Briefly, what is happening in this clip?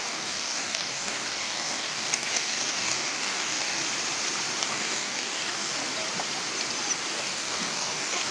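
Shallow stream running steadily over stones.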